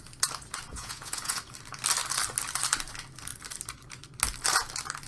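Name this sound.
foil wrapper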